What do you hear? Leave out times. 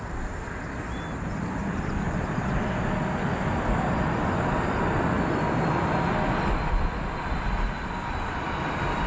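Four-engined Boeing 747-400 freighter on final approach: a steady jet roar that grows louder.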